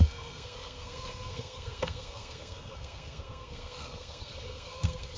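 Honeycomb being broken out of a wall-cavity beehive by hand: a sharp knock about a third of half a second in, then softer knocks about one and a half seconds in and near the end, over a low steady rumble.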